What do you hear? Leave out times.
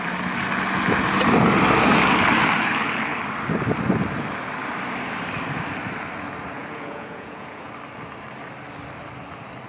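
A car driving past on the road.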